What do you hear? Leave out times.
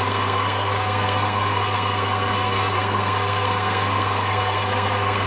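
Metal lathe running steadily while a twist drill bores into the centre of a spinning cast aluminium workpiece: a constant low motor hum under a steady whine.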